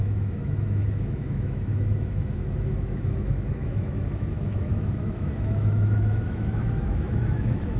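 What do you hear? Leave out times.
Jet airliner engines spooling up.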